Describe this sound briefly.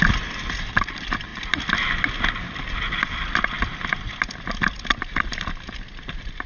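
Downhill mountain bike rattling over a rough dirt and rock trail: tyres crunching on gravel, with frequent sharp knocks from the bike and a low wind rumble on the camera microphone.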